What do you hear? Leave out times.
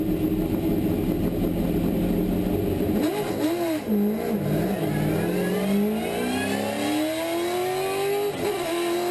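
Holden Commodore VE V8 Supercar's V8, heard from inside the cockpit.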